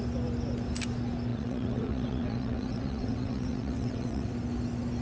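Steady low rumble with a constant hum, from the hydroelectric dam's powerhouse and the river flowing below it, with one sharp click about a second in.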